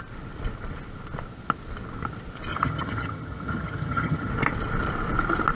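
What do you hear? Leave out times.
Cannondale mountain bike ridden over a rough woodland trail: the frame and drivetrain rattle and clatter with frequent sharp knocks as the tyres hit roots and bumps, over a low rolling rumble.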